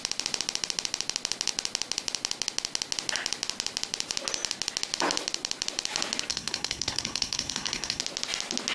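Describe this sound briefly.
Small speaker driven by an NE555 timer oscillator on a breadboard, giving a rapid, even train of clicks.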